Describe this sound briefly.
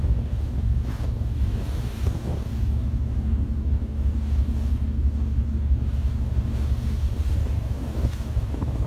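A ship's wake churning and rushing past the hull, with wind buffeting the microphone in gusts. Under it a steady low drone from the ship's engine.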